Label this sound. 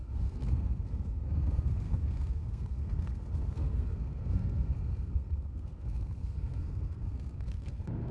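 wind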